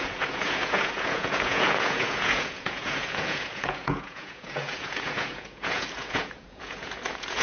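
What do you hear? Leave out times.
Plastic packaging crinkling as a mail-order parcel of clothing is unwrapped by hand.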